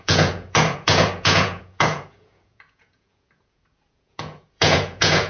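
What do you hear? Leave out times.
Hammer blows on an alternator being dismantled, in about five bursts of quick taps with short pauses between.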